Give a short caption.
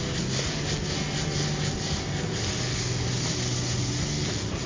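Button mushrooms, garlic and sliced spring onion sizzling in hot oil in a wok as it is tossed: a steady hiss with faint crackles.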